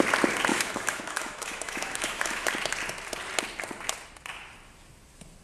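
Audience applauding, dense at first, then thinning to scattered claps and dying away about four seconds in.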